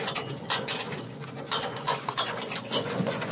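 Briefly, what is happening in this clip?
A horse-drawn cart rolling along a rough dirt road: continuous clattering and rattling of the cart frame and harness, mixed with the horse's hoofbeats.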